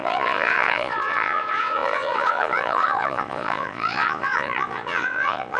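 A crowd of children shouting and chattering all at once, many high voices overlapping.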